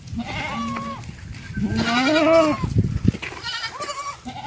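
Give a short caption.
Goats bleating repeatedly.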